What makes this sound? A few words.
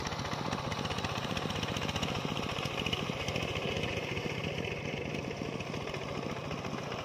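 engine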